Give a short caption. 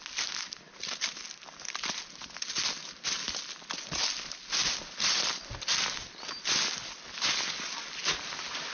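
Footsteps crunching through dry fallen leaves on a forest floor at a steady walking pace.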